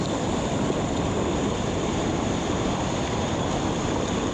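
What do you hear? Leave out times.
Water rushing and splashing past a board-mounted action camera as a surfer paddles and rides broken whitewater lying on the board, with wind buffeting the microphone. A thin, steady high tone sits over the noise.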